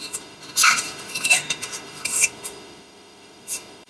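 A Kalita copper coffee dripper being handled and turned in the hands: a few light metallic clinks and taps, the sharpest about a second in.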